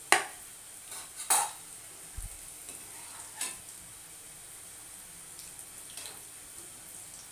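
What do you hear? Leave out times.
Bakarwadi rolls deep-frying in oil in a kadai: a faint, steady sizzle.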